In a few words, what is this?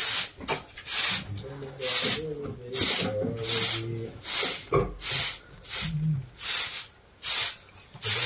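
broom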